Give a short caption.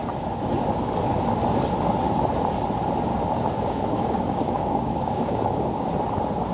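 Steady rumbling hiss of a reef aquarium's circulating water and pumps, full of fine bubbles.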